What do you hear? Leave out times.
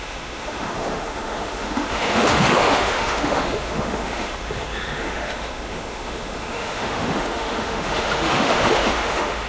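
Sea waves breaking on a beach.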